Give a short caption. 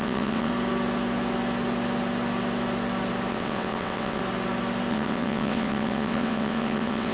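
Sharp Carousel microwave oven: two keypad beeps as it is set.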